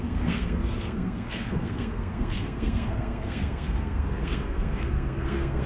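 Steady rumble of city road traffic, with footsteps on the paved sidewalk about two a second.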